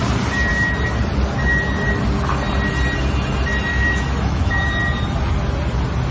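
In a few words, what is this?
skid steer loader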